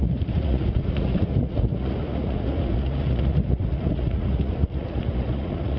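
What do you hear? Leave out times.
Wind rumbling on the microphone of a camera riding along on a mountain bike, mixed with tyre noise on a dirt and gravel trail. Now and then there is a faint knock from a bump.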